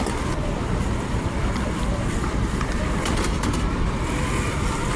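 Traxxas TRX-4 RC crawler working over rocks: a few sharp clicks and knocks, two right at the start and a quick cluster a little past three seconds in, over a steady low rumble.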